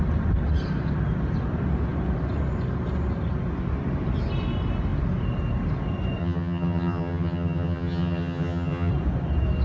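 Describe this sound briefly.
Steady low outdoor background rumble.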